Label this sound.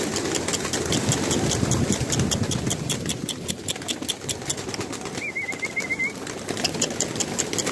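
pigeons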